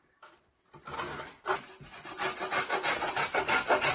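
Cheese being grated on a hand grater: quick, even rasping strokes that stop briefly about a second in and then resume, growing louder.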